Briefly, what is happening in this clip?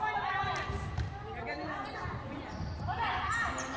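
Indoor volleyball play in a large, echoing sports hall: the ball is struck by hands and slaps the wooden court in sharp knocks, under constant calling and shouting from players.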